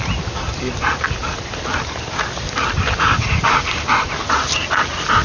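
Dog panting rapidly, about three breaths a second, winded from retrieving, over a low wind rumble on the microphone.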